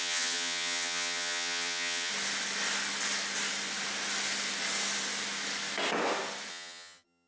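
Ribeye steak sizzling steadily in a hot frying pan, just turned over to sear the second side. A single knock comes about five and a half seconds in, then the sizzle fades out to silence near the end.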